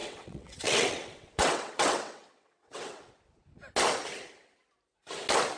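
A semi-automatic handgun firing about eight shots in quick, irregular strings during a practical-shooting course of fire, each shot sharp with a short reverberating tail. Two of the shots are fainter than the rest.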